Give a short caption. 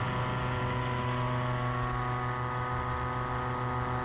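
Tandem paramotor trike's engine and caged propeller running steadily at high power for takeoff and climb: a loud, even drone whose pitch barely changes.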